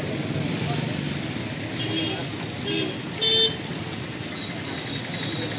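Busy street noise: steady traffic rumble with background voices, and a short vehicle horn toot about three and a half seconds in.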